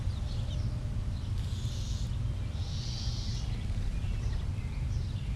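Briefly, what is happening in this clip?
Mourning doves cooing faintly: soft, low, drawn-out hoots under a steady low rumble.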